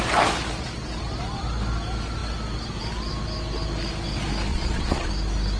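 Insects chirping in a steady pulse, about two to three pulses a second, with a brief rustle of dry grass and leaves at the start as they are pushed aside. Faint, drawn-out whistles rise and fall in the background, and a low hum comes in about two seconds in.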